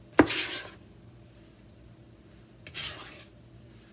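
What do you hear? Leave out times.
Chef's knife chopping a soft Roma tomato on a plastic cutting board: irregular sharp knocks of the blade on the board.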